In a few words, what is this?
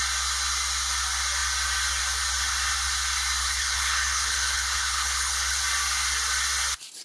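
belt grinder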